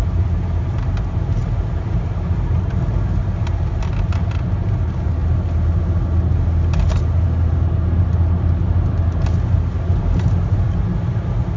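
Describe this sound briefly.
Car driving, heard from inside the cabin: a steady low drone of engine and tyre road noise, with a few faint clicks now and then.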